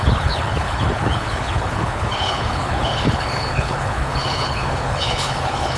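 Small birds chirping and whistling in short high calls, in several spells, over a steady low rumble. A few soft knocks come near the start.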